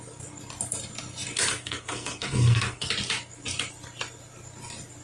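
Computer keyboard being typed on: a short run of keystrokes entering one word, starting about half a second in and stopping about four seconds in.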